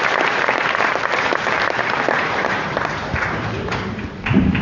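Theatre audience applauding, the clapping dense at first and then thinning out and fading over the last couple of seconds.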